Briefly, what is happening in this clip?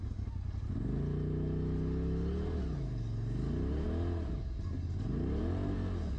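Polaris RZR Turbo S side-by-side's turbocharged twin-cylinder engine revving up and dropping back over and over.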